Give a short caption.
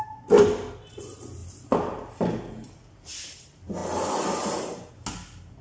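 Sheet-metal casing of a benchtop lab centrifuge being handled and refitted.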